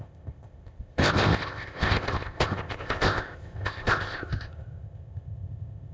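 Loud crackling, scraping and knocking for about three and a half seconds, starting about a second in: a kitten pawing and rubbing against the webcam right at its microphone.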